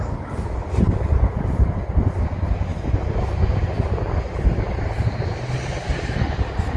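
Low rumbling wind on the microphone, with a crow cawing faintly in the background.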